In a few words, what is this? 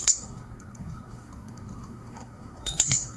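desk bell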